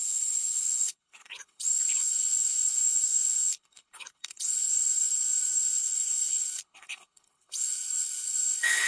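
Cordless drill spinning the spade bit's screw while it is polished with 400-grit sandpaper held against it. The motor runs in four bursts of about two seconds each, a steady high whine that starts and stops between them. In the last burst the whine drops lower and fuller for about its final second.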